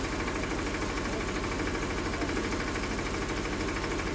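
An engine idling steadily, with an even low pulsing beat and no change in speed.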